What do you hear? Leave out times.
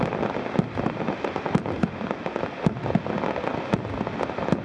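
Fireworks display: a dense, unbroken barrage of aerial shell bursts.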